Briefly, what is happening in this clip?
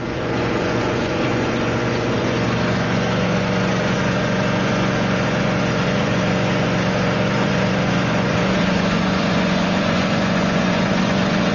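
An engine running steadily.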